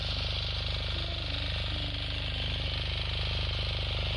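Small walk-behind power tiller's engine running steadily, with an even, fast pulse.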